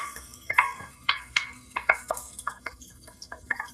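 Small kitchen bowl being emptied into a saucepan, with a utensil scraping and knocking against the bowl and ingredients dropping into the pan: a run of short, irregular clicks and taps.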